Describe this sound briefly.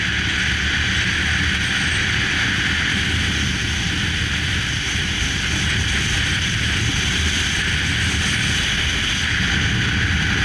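Cruiser motorcycle's engine running steadily under way, with wind rushing over the microphone.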